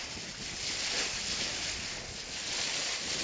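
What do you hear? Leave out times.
Wind buffeting the microphone over water rushing and splashing along the hull of a moving boat: a loud, steady rush with frequent brief surges.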